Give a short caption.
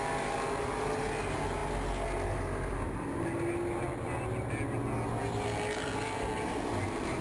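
Several late model stock car V8 engines racing around a short oval track.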